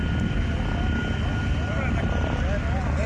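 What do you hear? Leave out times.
A steady low turbine rumble with a thin, level high whine from a parked Mil Mi-24V helicopter whose rotors are not turning.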